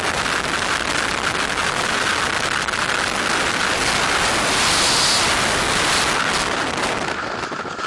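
Freefall wind rushing hard across the camera's microphone during a skydive, a loud steady roar of air. Near the end it thins out and drops away as the parachute opens and the fall slows.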